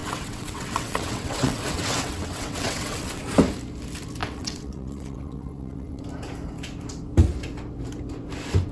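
Large cardboard TV carton being slid up off the set, cardboard rubbing and the plastic bag around the TV crinkling, with a few soft knocks, the loudest about seven and a half seconds in.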